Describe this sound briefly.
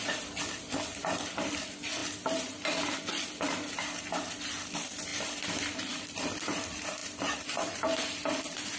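Whole spices, dried red chillies, curry leaves and chana dal sizzling in a spoonful of sesame oil in a nonstick pan. A spatula stirs and scrapes them round in irregular strokes, with small crackles. They are being dry-roasted until fragrant and the dal turns crisp.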